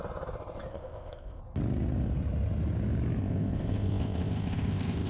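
Coleman mini bike's small single-cylinder engine running while riding, with wind rumble on the microphone. About two seconds in, the sound jumps abruptly to a louder, deeper rumble.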